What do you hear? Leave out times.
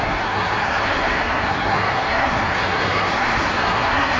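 John Deere 7R.330 tractor's six-cylinder diesel engine running steadily under load, pulling a Krone HDP2 large square baler that is baling straw.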